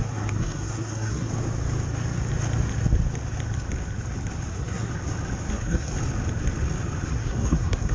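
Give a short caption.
Snowmobile running steadily along a trail, its engine and track drone swelling and easing a little with the throttle, with some wind noise.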